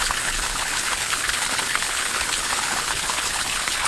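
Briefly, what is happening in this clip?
Pumped water gushing in a steady rush from a PVC outlet pipe and splashing down onto leaves and wet ground.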